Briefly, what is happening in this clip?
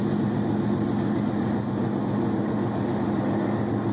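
Diesel engine of a BNSF ES44DC locomotive at the tail of a freight train, a steady low rumble that slowly fades as the train pulls away.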